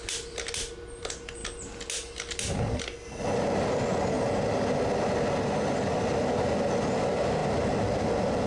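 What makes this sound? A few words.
propane burner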